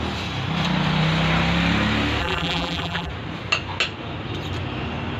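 Street traffic with a motor vehicle passing, its low engine tone swelling and slightly rising between about a half and two and a half seconds in. Two light clinks of chopsticks against a dish come about three and a half seconds in.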